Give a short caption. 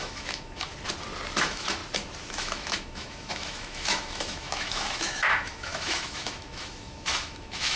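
Cardboard box being unpacked by hand: a blade slitting tape and cardboard, flaps and paper wrapping crinkling, with irregular sharp rips and taps.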